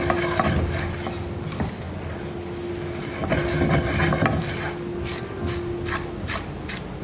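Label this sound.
spatula stirring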